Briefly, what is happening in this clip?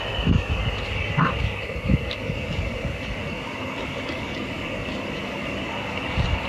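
Steady hiss from a portable ham radio transceiver's receiver while it listens on an open frequency, with no station answering the call. Wind rumble on the microphone and a few soft thumps lie under it.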